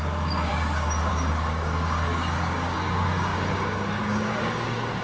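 Lime spreader truck's engine running steadily as it drives across the paddock spreading lime, a continuous low drone whose pitch shifts slightly near the end.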